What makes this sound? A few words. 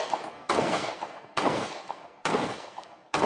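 pistol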